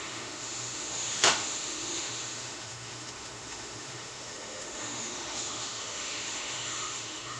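Chicken stew simmering in a pot, a steady bubbling hiss, with one sharp clink of the glass pot lid about a second in as it is lifted off.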